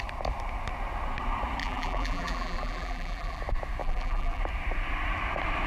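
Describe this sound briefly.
Wind buffeting a handheld action camera's microphone, with low rumble and scattered clicks.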